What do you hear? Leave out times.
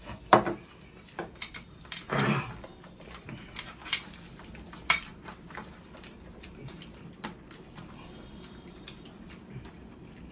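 Scattered clinks and taps of hands and metal rings against large steel thalis as two people scoop rice and eat by hand, with a few louder knocks among them and eating noises in between.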